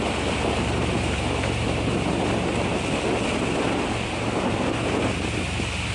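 Strong wind buffeting the camera microphone: a steady rushing noise with a low, gusty rumble underneath.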